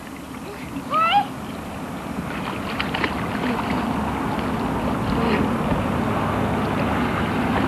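A child's high-pitched squeal right at the start and a shorter rising one about a second in, then a steady wash of splashing water that slowly grows louder as children swim in a pool.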